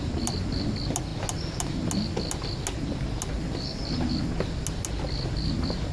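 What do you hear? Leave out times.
Insects chirping in short pulsed bursts of three or four.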